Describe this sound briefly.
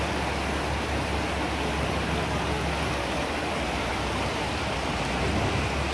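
Fast-flowing floodwater rushing steadily across a road and spilling over its edge, with a low hum underneath.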